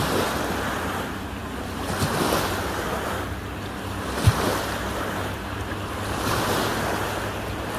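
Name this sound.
water waves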